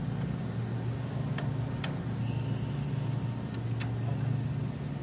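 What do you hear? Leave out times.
A few short, sharp clicks and taps from hands working the latches and film mechanism of an open IMAX film camera, over a steady low hum.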